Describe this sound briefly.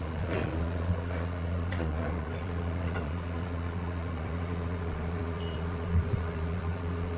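Truck-mounted borewell drilling rig and its ELGi air compressor running steadily with a deep hum and a steady whine.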